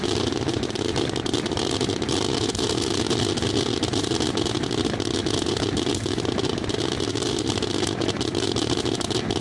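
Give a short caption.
Daytime fireworks going off in an unbroken, rapid barrage of small bangs, so dense that they run together into a steady crackle.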